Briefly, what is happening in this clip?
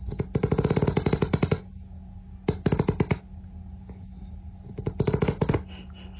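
Beagle snoring loudly in its sleep.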